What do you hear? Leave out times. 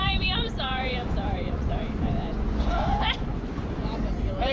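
Sea-Doo personal watercraft running at speed across a lake.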